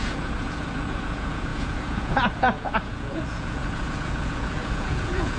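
Steady low rumble of idling vehicle engines. About halfway through, three quick pitched bursts of a voice are the loudest sound.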